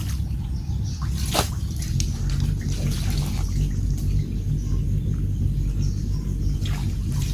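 Shallow muddy pond water splashing and dripping as a net bag is worked through it by hand, with a few sharper splashes, the loudest about one and a half seconds in, over a steady low rumble.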